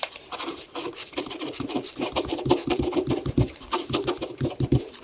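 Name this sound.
pen writing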